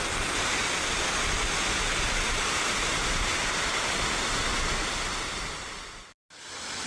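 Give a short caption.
Steady rushing and splashing of a public fountain's powerful sprays.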